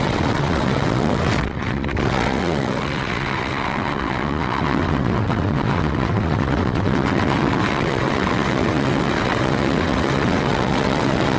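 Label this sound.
wind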